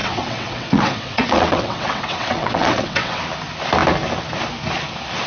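Spatula stirring pieces of baladi bread toasting in ghee and oil in a pan: irregular scrapes and knocks against the pan, the loudest about four seconds in.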